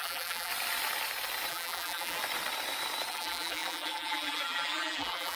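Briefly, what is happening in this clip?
Avhrit 6-inch battery-powered mini chainsaw cutting through a fallen log.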